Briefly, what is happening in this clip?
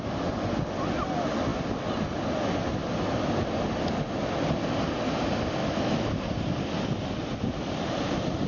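Ocean surf breaking and washing in over the shallows, a steady, continuous rush of waves.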